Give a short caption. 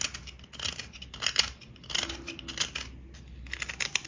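A serrated metal blade scraping soaked grey crust off a piece in short, crisp, irregular strokes, with crackles as the crumbly material breaks away.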